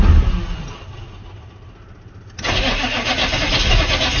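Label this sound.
diesel engine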